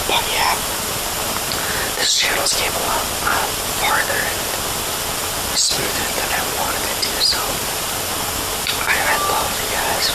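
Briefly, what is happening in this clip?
A person whispering, with a few sharper hissing sounds among the words.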